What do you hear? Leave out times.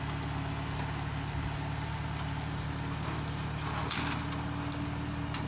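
Farm tractor engine running steadily at low speed under load, towing a skid-mounted chicken coop across pasture.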